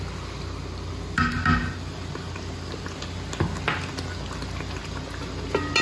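Spoon stirring chicken curry in a cooking pot, knocking twice against the pot about one and a half seconds in, with a few lighter clinks. Near the end the lid clatters onto the pot. A steady simmer of the curry runs underneath.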